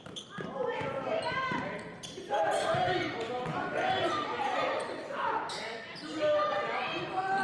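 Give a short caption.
Basketball game in a gym: a ball bouncing on the hardwood floor in short sharp knocks, with players and spectators calling out, all echoing in the large hall.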